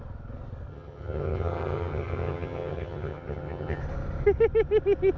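Single-cylinder 250 cc trail motorcycle engine revved hard, its pitch dipping and then climbing, as the rider accelerates to throw mud on the bike behind. From about four seconds in, a person laughs in a rapid ha-ha-ha.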